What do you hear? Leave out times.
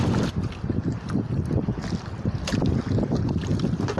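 Wind buffeting the microphone on an open fishing boat at night, a loud uneven rumble with no steady engine tone.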